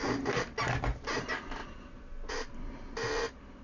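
Hands handling paper instruction sheets and small kit parts on a workbench: a string of short rustles with two sharp clicks in the first second or so.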